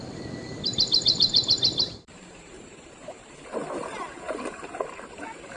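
A bird singing a quick run of about nine repeated high notes. After an abrupt cut, water lapping with irregular small splashes at the surface.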